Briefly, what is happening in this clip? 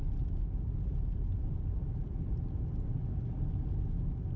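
Steady low rumble inside a car's cabin while driving on a snow-covered highway: tyre and road noise with the engine running underneath.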